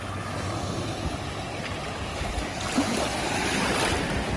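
Gentle sea waves washing onto a shallow beach, swelling about two and a half seconds in, with wind buffeting the microphone.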